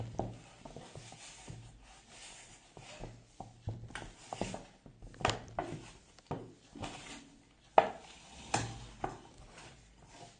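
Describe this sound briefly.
Hands kneading atta dough in a stainless steel bowl: irregular knocks and clanks of the metal bowl shifting against a wooden table as the dough is pressed and turned, a few of them ringing briefly.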